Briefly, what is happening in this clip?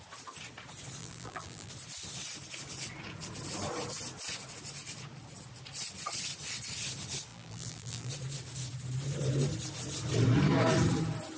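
Small foam paint roller rubbed in soft, irregular strokes along a wooden bed frame, applying paint.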